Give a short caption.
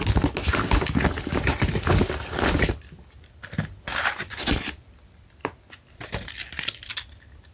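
Packaging being torn open and crinkled by hand in several separate bursts.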